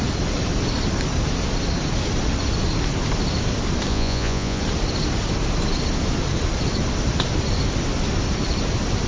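Steady low rumbling outdoor noise, with a cricket chirping faintly and evenly, about once every two-thirds of a second.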